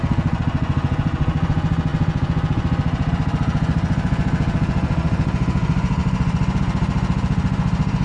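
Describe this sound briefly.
Mini excavator's small engine running steadily at a constant speed, with a fast, even pulsing beat and no revving.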